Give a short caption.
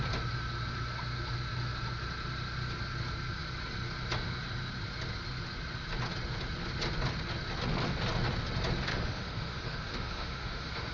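A vehicle running steadily along the road, heard from inside the cabin, with a low engine-and-road drone and a steady thin whine.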